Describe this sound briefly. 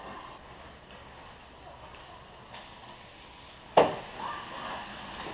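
Ice hockey play heard from beside the goal.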